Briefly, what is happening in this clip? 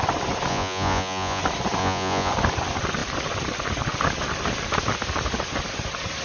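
Small fishing boat under way: its motor running steadily while water churns and splashes along the hull.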